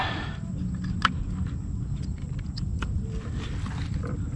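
A few sharp clicks and light knocks over a low wind rumble on the microphone, from a freshly caught snook and tackle being handled on a kayak.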